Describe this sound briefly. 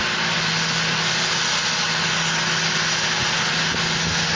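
John Deere 8330 tractor's six-cylinder diesel engine running steadily under load as it pulls a Rabe tillage implement across the field, its drone growing gradually louder as it comes closer.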